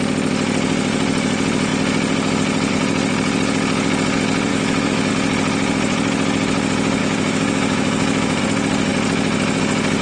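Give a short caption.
Aprilia Tuono V4 1100 Factory's V4 engine idling steadily through its stock exhaust.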